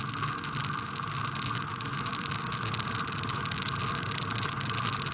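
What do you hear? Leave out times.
Steady bicycle riding noise on a packed-snow path, picked up by a camera fixed to the bike: an even rushing noise with no distinct events.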